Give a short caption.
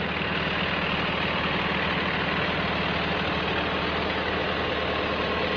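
Logging truck's engine running steadily as the truck works along on its winch cable through deep mud.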